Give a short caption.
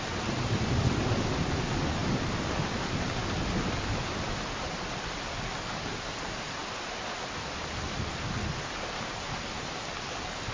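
Steady rain with rolling thunder.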